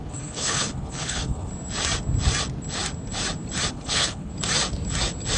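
Cordless drill driving a mounting screw through a stacked doorbell wedge mount into the wall. The motor gives a steady high whine, with a rasping grind about twice a second as the screw turns in.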